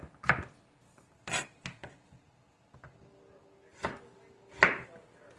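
Kitchen knife dicing sweet potato on a plastic cutting board: a quick run of chops, a pause of about two seconds, then a few slower, separate chops.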